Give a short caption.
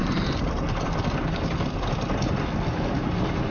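A heavy truck engine running steadily, with occasional knocks and rattles over it.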